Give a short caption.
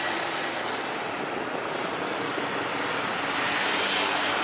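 Road traffic passing, cars and motorbikes swelling and fading by turns, mixed with the distant engine noise of an approaching jet airliner on final approach.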